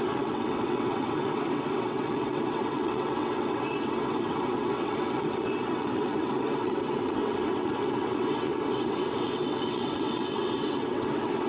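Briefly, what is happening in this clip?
Samosas deep-frying in a kadai of oil over a gas burner: a steady, loud, low rushing noise with the hiss of the bubbling oil.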